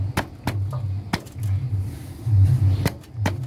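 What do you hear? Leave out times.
Sharp metal clicks and clinks, a dozen or so at irregular intervals, as a Honda CD-70 clutch housing is worked onto its small sprocket and splines. A low, uneven rumble sits under them.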